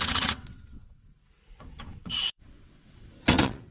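Metal parts of a combine corn head being handled: a fast mechanical rattle that stops about half a second in, then two sharp metal clanks in quick succession about three and a half seconds in.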